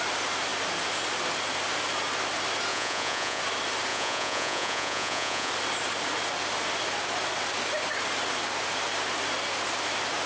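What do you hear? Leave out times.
Steady, even rushing noise, with faint high chirps scattered throughout and a couple of brief clicks.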